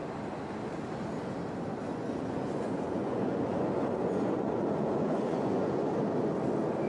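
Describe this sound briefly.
Subway train running through a station.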